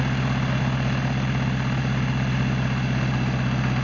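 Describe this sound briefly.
Gyroplane's engine and pusher propeller coming down from high power.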